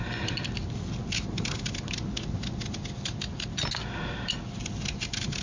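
Vegetable peeler scraping down the flat face of a raw carrot in repeated short strokes, taking off thick strips. Faint, with a few sharper clicks along the way.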